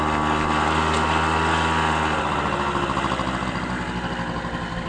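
Vehicle engine running with a steady hum. About two and a half seconds in, the sound changes to a rougher, pulsing note.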